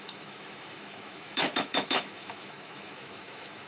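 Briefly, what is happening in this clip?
Steel spoon knocking and clinking against a stainless steel pot while stirring milk curdling with lemon juice.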